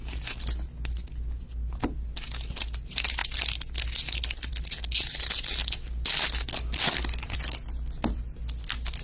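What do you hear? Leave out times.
Foil wrappers of Panini Prizm baseball card packs being torn open and crinkled by hand, in a string of short, irregular rustling bursts.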